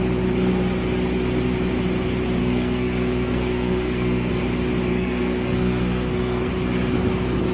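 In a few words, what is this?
motorboat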